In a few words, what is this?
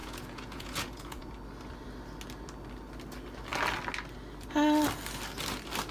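salad greens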